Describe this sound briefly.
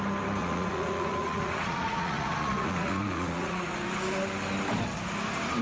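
Engine of a 1985 Kalmar LMV DB13.6-600 forklift truck running, its pitch rising and falling as it is driven and worked.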